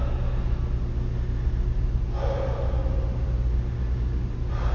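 A man straining through a long plank, breathing out hard twice, about two and a half seconds in and again near the end, over a steady low hum.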